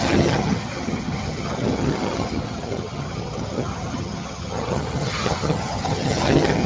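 OO gauge Class 73 model locomotive running on the layout track: a steady whirring hiss of its small electric motor and wheels on the rails, louder about half a second in and again near the end as it runs past.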